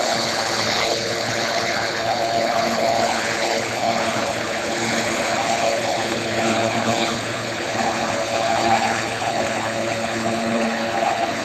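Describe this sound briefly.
Pressure washer running steadily: the pump motor hums while the high-pressure jet hisses against the wet stone floor of a fountain basin.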